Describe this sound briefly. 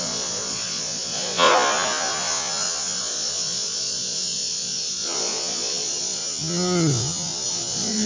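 Slowed-down playback of an overinflated tire's bulged sidewall bursting.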